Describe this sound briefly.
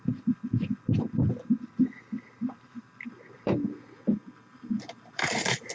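Irregular soft knocks and clicks from small objects being handled close to the microphone.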